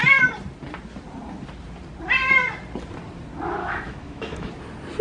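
A hungry domestic cat meowing for its food: two clear meows about two seconds apart, each rising then falling in pitch, then a softer, shorter call.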